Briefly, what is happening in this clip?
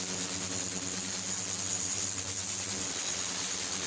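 Ultrasonic cleaning tank running with glass bottles standing in its water: a steady low hum with an even hiss over it and a faint high-pitched whine.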